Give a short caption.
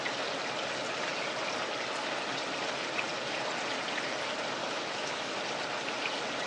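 Steady sound of running water in a home garden pond, such as its circulating water feature.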